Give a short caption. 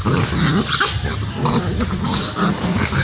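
Puppies play-fighting, giving short whines and small growls.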